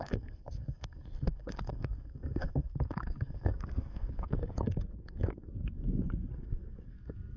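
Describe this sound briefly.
Small waves slapping and sloshing against a camera held at the sea surface, with sharp splashes over a low rumble.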